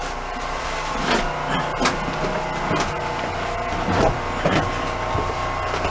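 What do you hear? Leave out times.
Steady running noise inside an old passenger train carriage.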